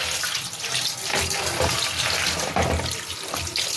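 Tap water running onto cut carrots in a plastic colander, splashing as hands rub and turn the pieces, with a few irregular soft knocks.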